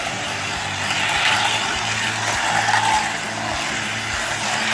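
Hot Wheels electric slot cars running around a plastic track: a steady whir of small electric motors and wheels on the track, with a brief rise and fall in pitch about three seconds in as a car goes by.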